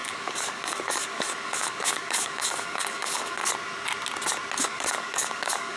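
Irregular small clicks and ticks of a screw extractor bit being handled and reseated in a cordless drill's keyless chuck, as the bit is switched to its removal end.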